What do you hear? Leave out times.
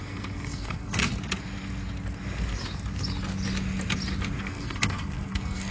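Kayak cart with 15-inch airless rubber wheels rolling along concrete under a loaded kayak, its steel frame rattling and clicking over the joints, with footsteps alongside.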